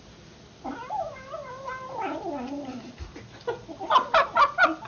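Domestic cat with a fish in its mouth letting out a long, wavering moaning yowl that sinks in pitch, the sound a hungry cat makes over its food when it cannot meow while eating. It is followed by a quick run of loud, sharp chewing clicks as it bites into the fish.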